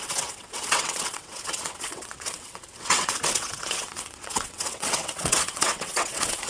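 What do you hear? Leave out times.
Clear plastic shrink-wrap on a trading-card starter pack crackling and crinkling as it is cut with scissors and pulled away by hand, with many small crackles throughout.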